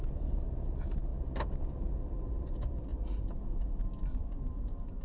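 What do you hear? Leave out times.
Car engine and road rumble heard from inside the cabin while driving.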